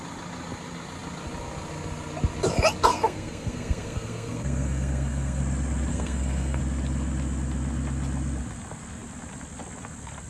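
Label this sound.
truck engine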